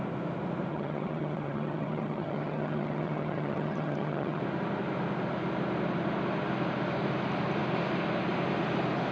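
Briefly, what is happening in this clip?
Diesel train running on the line, its engine and running noise growing louder as it comes closer.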